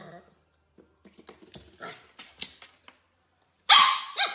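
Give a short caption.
Husky puppy yipping and barking in short bursts.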